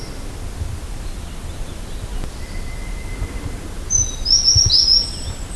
272台灣宜蘭縣南澳鄉金洋村 - 翠峰湖步道-鳥1
Bird sounds recording by H4n in Taiwan